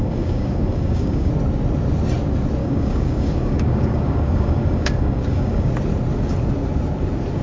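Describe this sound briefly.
Steady low rumble of a car on the move, heard from inside the cabin: road and engine noise.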